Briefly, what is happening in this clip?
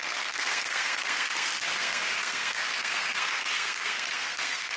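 An audience applauding, a dense and steady clapping.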